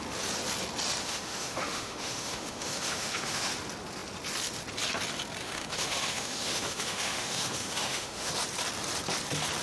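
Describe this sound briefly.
Fiberglass cloth rustling as gloved hands unroll and smooth it over wet epoxy on the panel, with a few sharp clicks and taps along the way.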